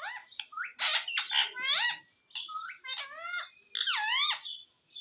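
Indian ringneck parakeet giving a string of short, squeaky calls, each swooping down and then up in pitch, with brief pauses between them.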